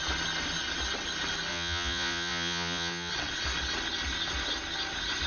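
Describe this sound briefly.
Electric hand mixer running at a steady speed with a constant motor whine, its beaters whisking eggs into a butter-and-sugar cake batter.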